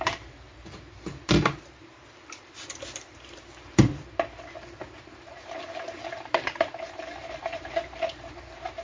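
Thin plastic stirring stick knocking and scraping against the inside of a plastic measuring cup of melted soap as it is stirred: irregular light ticks, with two louder knocks in the first half.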